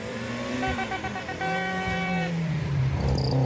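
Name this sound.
rally car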